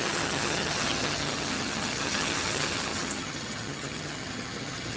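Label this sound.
ocean waves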